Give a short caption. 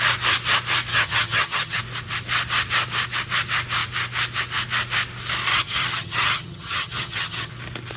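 Hands squeezing and scrunching soap-soaked sponges in thick dish-soap suds.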